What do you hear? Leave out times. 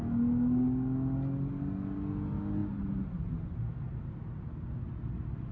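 2023 Nissan Z's twin-turbo 3.0-litre V6 through catless downpipes and a cat-back exhaust with an X-pipe, accelerating hard past in a series of flybys: the exhaust note climbs in pitch through each gear and drops back at each shift.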